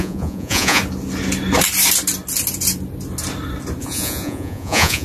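A few short knocks and rattles of handling: a parsnip and a tape measure being picked up and moved about on a wooden bench. The loudest knock comes about one and a half seconds in, another near the end.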